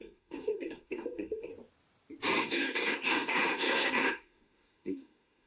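A man's breathy vocal sounds: gasps and rasping, cough-like breaths, softer at first, then a louder stretch of about two seconds in the middle and a short one near the end.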